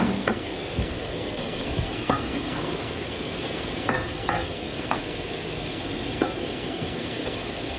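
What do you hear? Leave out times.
Chopped onions frying in hot olive oil in a cast iron skillet.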